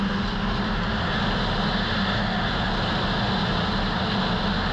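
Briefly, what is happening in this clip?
2008 Polaris Dragon Turbo snowmobile running steadily at trail speed, with a dense rush of wind and track noise. Its engine note dips slightly.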